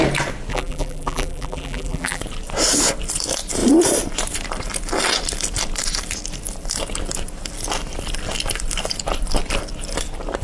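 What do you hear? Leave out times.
Close-miked eating of whole soy-marinated shrimp: shells crunching and cracking between the teeth, with wet chewing. It is a continuous run of small crackles, with a few louder bites.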